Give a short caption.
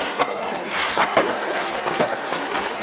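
Fireworks going off in a dense, continuous barrage of crackling pops, with no pause in the firing.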